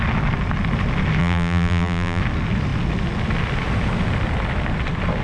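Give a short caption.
Wind rushing over the microphone of a camera riding on a moving e-mountain bike, mixed with the crackle and rumble of tyres on a rough track.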